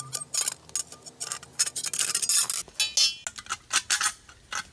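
Metal carburettor air filter housing being handled and fitted by hand: a string of light metallic clinks and knocks, with a short ringing scrape about three seconds in.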